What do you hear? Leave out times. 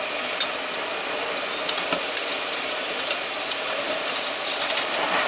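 Steady hiss of rain outside a window.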